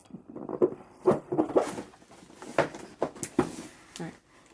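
A cardboard retail box being handled and turned over on a wooden tabletop: a run of sharp knocks and short scrapes as the box is lifted and set back down on its side.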